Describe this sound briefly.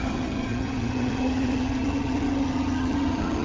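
Triumph Tiger 800's three-cylinder engine running while riding, over a heavy rush of wind and road noise. The engine note holds steady, wavers briefly.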